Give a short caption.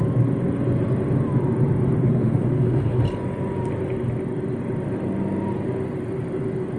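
MG ZS driving, with a steady engine hum and tyre and road noise heard from inside the cabin.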